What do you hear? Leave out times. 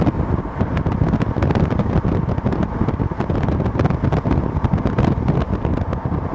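Freight train rolling past, its cars giving a steady noise heard through heavy wind buffeting on the microphone.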